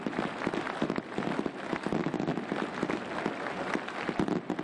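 A long string of festival firecrackers crackling, many sharp irregular bangs a second without a break, set off to announce the celebration.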